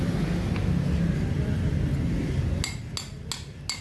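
A low engine rumble drops away almost three seconds in. Then a hammer taps metal about three times a second with a clear ring, driving a tight-fitting bearing onto a rack-and-pinion steering gear's pinion shaft. The ringing taps are the sound the mechanic takes to mean the bearing has gone home.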